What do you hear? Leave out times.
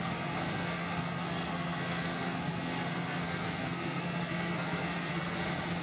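Komatsu 11-litre six-cylinder turbo diesel engine of a 2006 Komatsu PC400LC-7 excavator running at a steady speed, its note holding one pitch throughout.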